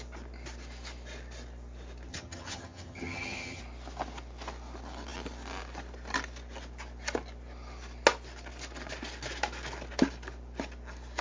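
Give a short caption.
Hands opening a sealed Yu-Gi-Oh! Legendary Duelists Season 3 card box: scattered sharp clicks and taps from the cardboard and packs being handled, with a few spells of plastic and cardboard rustling, over a steady low hum.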